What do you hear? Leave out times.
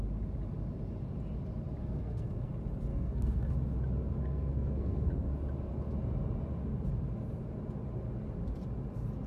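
A car driving, heard from inside the cabin.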